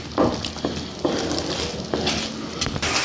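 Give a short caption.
Black spatula stirring a thick tomato-onion masala in a dark pan: a run of irregular scraping strokes over a low sizzle.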